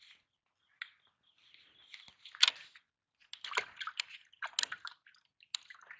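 Small handling clicks and rustles, one sharp hit a little under three seconds in, then water sloshing and splashing in a plastic bucket as a hand reaches in among live caught fish.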